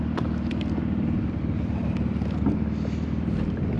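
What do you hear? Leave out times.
An engine running steadily at an even pitch, with a few sharp clicks over it.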